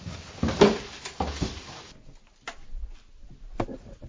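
Footsteps thudding and knocking down a narrow wooden staircase and onto a floor, in irregular steps. A background hiss cuts off suddenly about two seconds in.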